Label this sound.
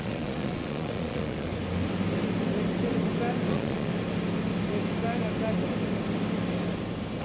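drilling rig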